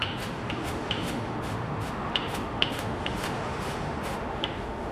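Short squirts from an aerosol can of Inox lubricant sprayed onto a wood lathe's bed: about ten brief hisses at irregular intervals.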